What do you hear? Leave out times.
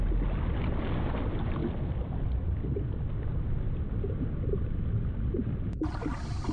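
Underwater ambience: a deep, muffled water rumble.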